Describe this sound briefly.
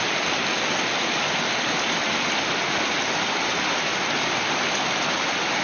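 Snowmelt creek rushing and splashing over rocks in a steady, even rush of water.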